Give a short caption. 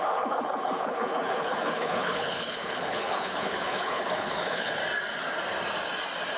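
Oslo metro MX3000 train approaching on curved track and running into the station.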